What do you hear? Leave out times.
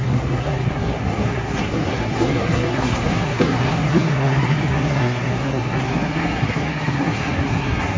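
Metra commuter train of stainless bilevel coaches rolling past and pulling away, wheels clicking over the rail joints. Under it, the low drone of an MP36PH-3S diesel locomotive's EMD 16-645 two-stroke V16 engine steps up in pitch a few times as it throttles up.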